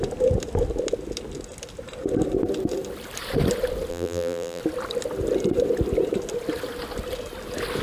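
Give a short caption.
Muffled underwater sound heard through a camera's waterproof housing.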